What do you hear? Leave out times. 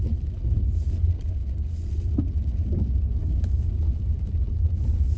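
Car driving slowly over a wet gravel road, heard from inside the cabin: a steady low rumble of tyres and engine, with scattered small irregular ticks and clicks.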